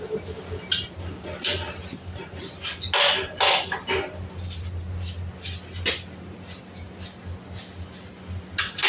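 Wrench clinking and knocking against the steering rack and subframe from underneath the car. The clinks are scattered and sharp, with the loudest pair about three seconds in and another near the end, over a steady low hum.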